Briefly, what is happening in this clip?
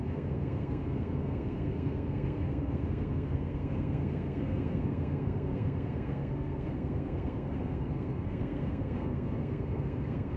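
Steady low road and engine noise of a car at highway speed, heard inside the cabin.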